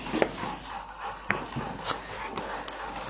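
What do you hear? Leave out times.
Plastic Lego pieces handled and set down on a fabric mat.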